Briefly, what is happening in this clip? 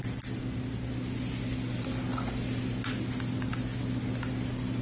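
Push buttons on a handheld 433 MHz copy remote clicking as they are pressed in a button sequence to clone another remote.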